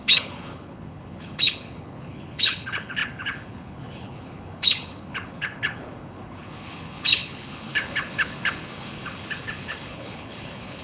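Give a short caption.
American robin calling: loud, sharp single notes alternating with quick runs of three to five lower, clipped notes, repeated throughout. This is the robin's pattern of call when disturbed near its nest. A soft hiss comes and goes behind the calls.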